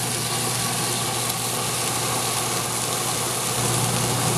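Beef brat burgers sizzling on grill grates over a gas grill: a steady, crackly hiss over a low, constant hum.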